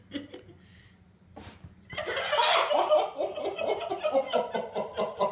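A person laughing hard off-camera: a long run of quick, repeated 'ha' pulses that starts about one and a half seconds in and goes on to the end.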